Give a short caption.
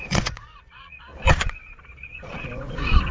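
A dense chorus of waterfowl calling, many calls overlapping.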